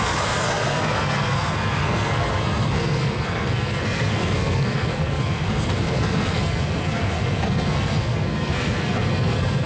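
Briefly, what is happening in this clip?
Double-stack intermodal freight cars rolling past at steady speed: a continuous loud rumble of steel wheels on the rails.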